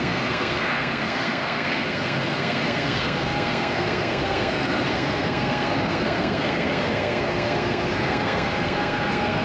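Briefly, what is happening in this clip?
Jet engines of a twin-engine Boeing 777 running at power as it rolls along the runway.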